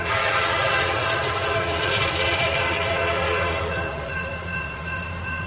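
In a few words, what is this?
train horn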